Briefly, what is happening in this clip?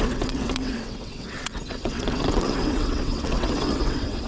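Mountain bike riding a dirt singletrack: knobby tyres rumbling over the trail, with wind buffeting the microphone. The bike rattles and knocks over bumps.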